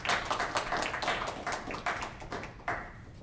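Audience applauding, the claps dense at first and dying away about two and a half seconds in.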